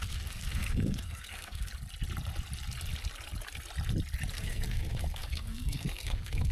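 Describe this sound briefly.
Water trickling and pouring from a plastic bucket into lake shallows as trout eggs are rinsed and the floating unfertilised eggs are poured off, over a low rumble that swells and fades.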